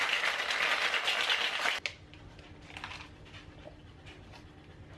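Drink being shaken in a plastic shaker bottle: a loud, steady shaking slosh that stops abruptly about two seconds in. After that come a few faint gulps as the drink is swallowed.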